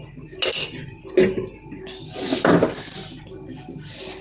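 Metal spoon clinking against a glass jar and a metal bowl while salt is scooped out and added: three sharp clinks, the first less than a second in, the loudest just under three seconds in with a brief scraping rustle around it.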